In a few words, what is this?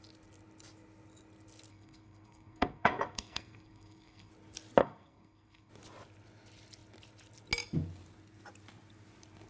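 spoon in bowl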